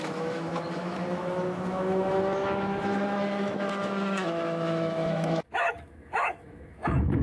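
Brushless motor of a JLB Cheetah 4WD RC car whining, rising in pitch then holding, and cutting off suddenly. Two short barks from a Welsh corgi follow, then near the end a loud rough rumble as the RC car drives over grass, heard from a camera mounted on the car.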